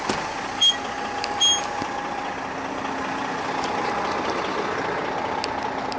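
Heavy diesel truck engine running steadily. Two short, loud high beeps sound about a second in.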